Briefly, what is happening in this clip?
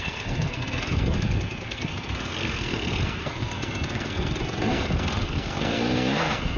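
Hard enduro dirt bike engine working on rough terrain, revving up in several rising sweeps as the rider goes on and off the throttle.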